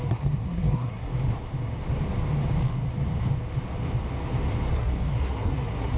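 Airbus A320 cockpit noise during the landing rollout: a steady low rumble from the wheels and airframe rolling on the runway, with a faint steady hum above it.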